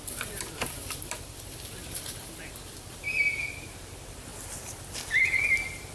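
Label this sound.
bird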